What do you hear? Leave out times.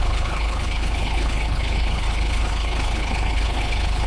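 Eicher 551 tractor's diesel engine running at a steady low speed as the tractor crawls along with no one at the wheel, pulling an empty trolley.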